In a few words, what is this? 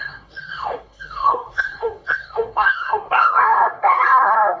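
dog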